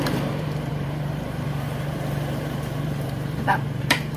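A steady low machine hum, like a motor or engine running in the background, with two light clicks near the end.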